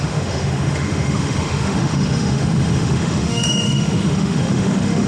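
Yamaha Mio J electric starter motor whirring steadily and turning its reduction gear, while the worn one-way starter clutch slips so the engine itself is not turned over. A faint click about three and a half seconds in.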